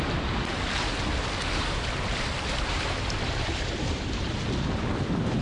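Wind buffeting the microphone on a Hobie Getaway catamaran under sail, a loud, steady rumble and hiss, with water rushing along the hulls underneath.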